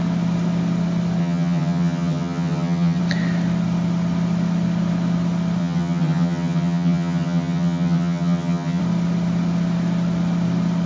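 A steady low background hum, even in level throughout, with one faint click about three seconds in.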